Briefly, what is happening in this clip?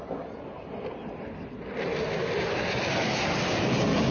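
Eurofighter Typhoon's twin EJ200 turbofan jet engines as the fighter flies past: a rumble that builds.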